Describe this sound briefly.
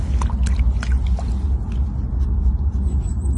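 A serval rooting and chewing at something on the ground in wet grass: irregular sharp crunches and clicks over a steady low rumble.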